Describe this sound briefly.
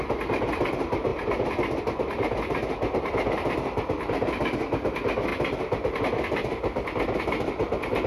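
Express passenger train hauled by a WAP-7 electric locomotive passing close at speed.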